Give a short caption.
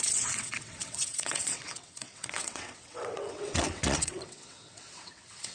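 A glaze of ice cracking and snapping as fingers break it on a plastic garbage bin lid.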